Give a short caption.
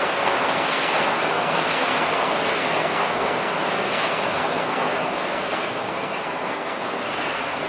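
Small fishing boat running at speed: a steady rush of water from the hull's wash and wind on the microphone, with a faint low engine hum underneath.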